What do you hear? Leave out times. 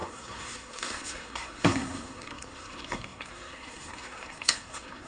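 Wooden spatula stirring and scraping in an enamelled pot and scraping out a sauce carton, with a handful of sharp knocks of the spatula against the pot, over the low sizzle of the onions and mushrooms simmering in it.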